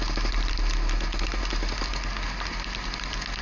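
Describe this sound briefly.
Trial motorcycle engine running, heard through an onboard camera, with a steady low rumble and many small clicks and taps from rain and mud hitting the camera.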